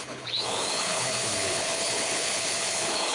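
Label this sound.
balloon pump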